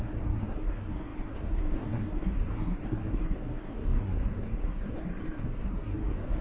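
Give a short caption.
A steady low mechanical hum, with a few faint high chirps now and then.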